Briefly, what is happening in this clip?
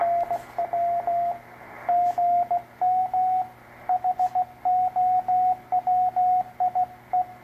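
Morse code (CW) on a communications receiver: a single mid-pitched beep keyed on and off in dots and dashes over steady receiver hiss.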